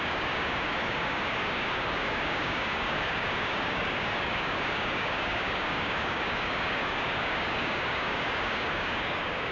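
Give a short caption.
Loud, steady static hiss with no tones in it, from the empty audio channel of an analog FPV video downlink.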